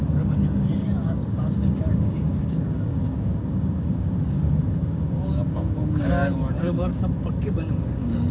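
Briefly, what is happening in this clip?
Steady low rumble of a car's engine and tyres heard from inside the cabin while driving.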